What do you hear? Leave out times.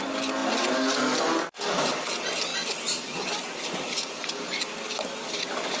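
Cleaver slicing raw pork on a wooden cutting board.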